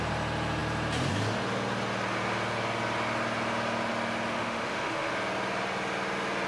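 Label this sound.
scissor lift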